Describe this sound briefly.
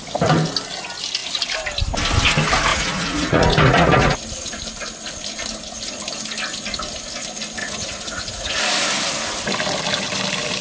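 Tap water running steadily onto rice in a basin as the rice is rinsed for pilaf.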